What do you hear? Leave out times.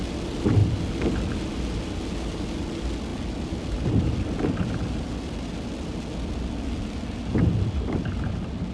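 Rain pattering on a car's windscreen, heard inside the cabin of a stationary car.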